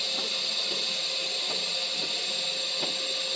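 TIG welding arc burning steadily: an even hiss with a faint steady hum and a few soft ticks now and then.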